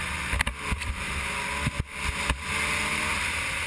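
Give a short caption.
Racing outboard motor of a stock hydroplane running hard at speed, heard from on board with rushing water and wind.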